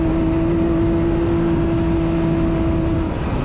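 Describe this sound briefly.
Can-Am Maverick X3 UTV engine driving a trail, its pitch rising and falling with the throttle.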